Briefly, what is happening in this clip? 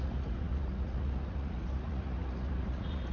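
Steady low outdoor rumble, strongest in the deep bass.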